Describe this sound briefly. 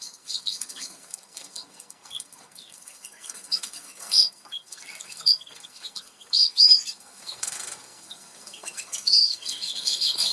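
Norwich canaries in a cage: frequent short clicks and wing flutters as the birds hop about and peck at the seed dish, with scattered high chirps.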